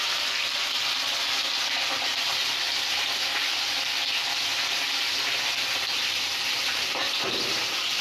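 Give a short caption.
Fish steaks and a fish head shallow-frying in hot oil in an aluminium kadai.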